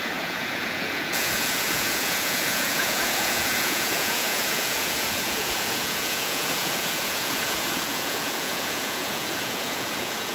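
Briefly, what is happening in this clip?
Fast mountain river rushing over a stony bed: a steady, even rush of water.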